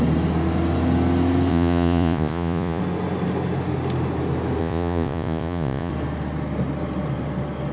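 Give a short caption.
Lada 2104's engine and road noise heard from inside the cabin while driving.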